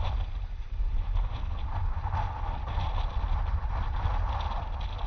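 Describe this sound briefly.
Wind buffeting the microphone of a helmet-mounted camera, heard as a steady low rumble, with a wavering hiss above it.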